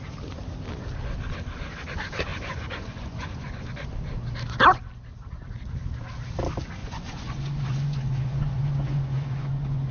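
American Bully puppy panting as it plays, with one short, sharp bark about five seconds in and a smaller yelp soon after.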